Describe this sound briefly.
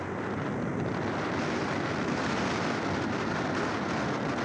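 Steady rush of wind on the microphone mixed with engine and road noise from the moving vehicle carrying the camera.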